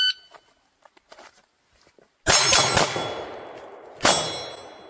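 A shot timer beeps the start signal, and about two and a half seconds later a pistol fires three quick shots, then a fourth just over a second later. Each shot echoes, and a steel target rings after the last one.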